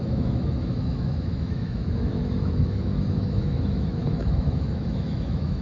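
Steady low outdoor rumble with a faint distant engine drone between about a half and three and a half seconds in, over a thin, steady high-pitched hum.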